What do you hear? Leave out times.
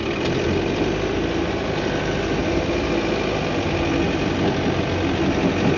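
Recovery truck's engine running steadily under load while towing.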